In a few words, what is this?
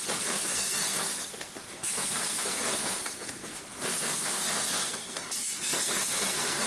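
train wheels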